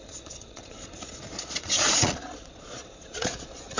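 Hands opening a cardboard product box: light taps and rubbing of the cardboard, with one louder scrape about two seconds in.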